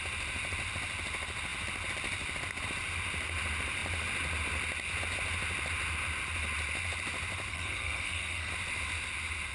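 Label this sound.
wind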